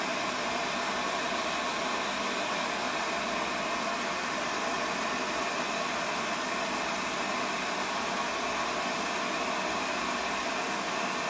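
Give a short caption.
Roppet concentrated-flame propane lampworking burner running with a steady, even hiss.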